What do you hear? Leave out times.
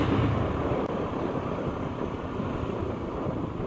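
Motorcycle on the move.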